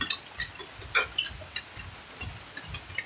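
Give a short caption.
Scattered light clinks and taps of plates and hands on a bamboo floor during a meal, with small knocks and rustles.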